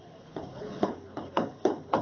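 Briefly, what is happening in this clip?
Butcher's cleaver chopping mutton on a wooden chopping block.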